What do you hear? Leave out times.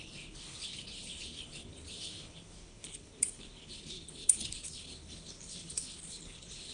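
Birds chirping steadily in the background.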